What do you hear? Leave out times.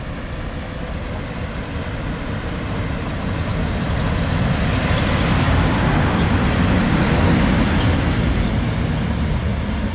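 PKP class ET22 (201E) electric locomotive running through the station.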